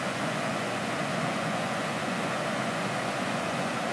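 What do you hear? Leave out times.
Water rushing over a low concrete river weir: a loud, continuous, steady pour.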